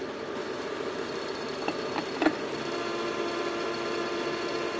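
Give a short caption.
Metal lathe running steadily with a whine, spinning a tractor starter armature while the cutting tool takes a light skim cut across its copper commutator.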